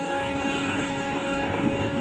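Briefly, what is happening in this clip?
Diesel-hauled passenger train running through without stopping, loud as it passes, its wheels clicking over the rail joints. As it draws away, a train horn sounds three long, steady blasts.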